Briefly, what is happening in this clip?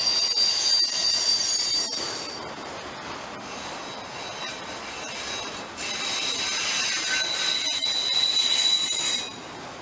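Union Pacific intermodal freight train rolling past over a steady rumble, its wheels squealing in three high-pitched bouts that start and stop abruptly.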